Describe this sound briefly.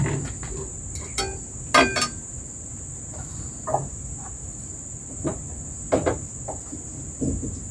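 Steady high-pitched chorus of crickets, with irregular clicks, knocks and scrapes of utensils against cookware and dishes while food is served.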